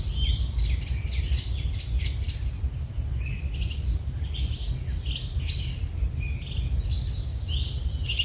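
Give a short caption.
Several songbirds singing and calling together, a dense chorus of chirps, trills and whistles, over a low steady rumble.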